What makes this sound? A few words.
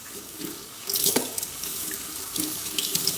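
water tap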